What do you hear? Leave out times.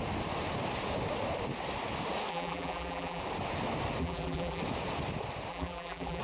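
Wind buffeting the microphone, with choppy waves on the Danube lapping at the shore.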